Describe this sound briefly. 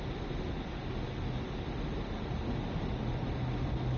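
Car engine running steadily with road and tyre noise, heard from inside the cabin while driving.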